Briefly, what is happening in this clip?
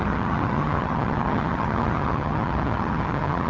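Steady outdoor background noise with a low rumble and no distinct events.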